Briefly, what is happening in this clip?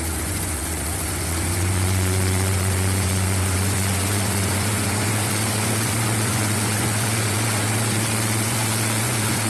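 Rolls-Royce Griffon V12 engine of a Spitfire Mk XIX running on the ground, propeller turning.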